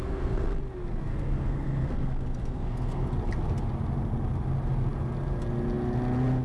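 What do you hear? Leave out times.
Seat Leon Cupra 280's turbocharged 2.0-litre four-cylinder engine heard from inside the cabin under hard driving, its note climbing and dropping several times as the car accelerates and slows for corners, over a steady low road rumble.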